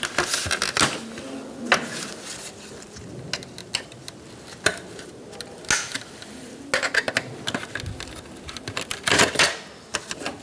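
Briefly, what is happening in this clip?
Plastic retaining tabs clicking and snapping as chrome trim strips are pried out of a 2013-2017 Honda Accord's plastic upper grille with a small pick tool. Irregular clicks and light plastic and metal rattles, with a few louder snaps as pieces come free.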